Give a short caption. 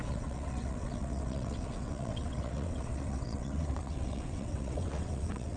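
Rural outdoor ambience: a steady low rumble with a few faint short chirps now and then.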